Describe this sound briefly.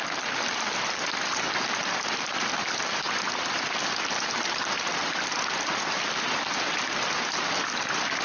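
Ice cubes crackling and fizzing in a freshly poured iced latte.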